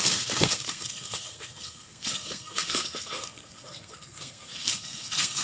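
Irregular rustling and crackling in dry leaves and undergrowth, a scatter of short crackles with a faint steady tone underneath.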